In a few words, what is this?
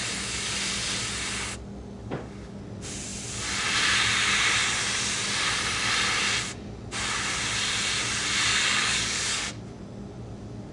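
airbrush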